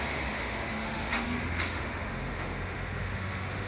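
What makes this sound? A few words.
engine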